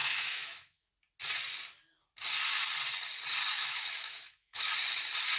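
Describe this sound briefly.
A toy-grade RC car's electric drive motor (an added sprint motor) and plastic gearbox whirring in five short throttle bursts.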